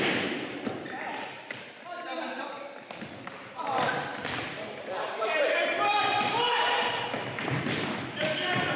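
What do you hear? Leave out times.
A futsal ball being kicked and bouncing on a wooden sports-hall floor, each hit a sharp thud that echoes in the large hall.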